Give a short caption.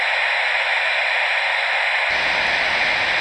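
Steady television-static hiss.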